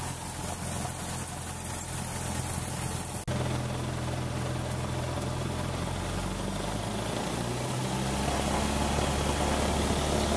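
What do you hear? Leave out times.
Single-engine light airplane's propeller engine being started.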